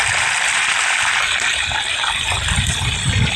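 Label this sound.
river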